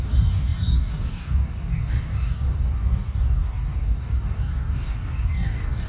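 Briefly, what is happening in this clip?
Rose-ringed parakeets giving short, sharp screeching calls, a few times.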